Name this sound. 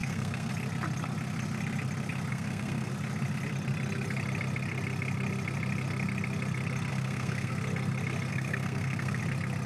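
diesel engine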